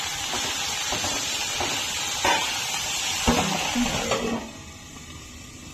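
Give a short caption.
Hot oil sizzling in a pan as sliced onions with mint, curry leaves and coriander fry, stirred with a few scrapes.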